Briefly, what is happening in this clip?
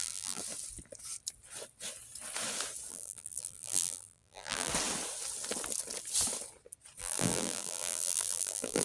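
Threshed black beans with dry crumbled leaves and pod chaff being scooped and stirred by hand on woven plastic sacking: a dry crunching rustle that comes and goes in irregular handfuls.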